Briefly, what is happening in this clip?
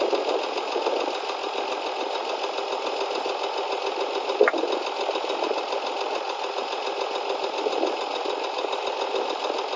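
Hesston 1880DT tractor engine idling steadily.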